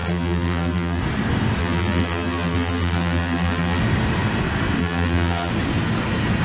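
Tank cars of a Norfolk Southern crude oil train rolling past close by: loud, steady noise of steel wheels running on the rails.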